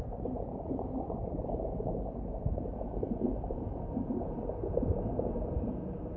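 Underwater ambience: a steady, low, muffled rush of water dotted with many small bubbling and gurgling blips.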